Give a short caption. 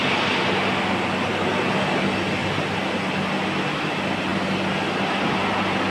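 Heavy lathe turning a steel rolling-mill roll.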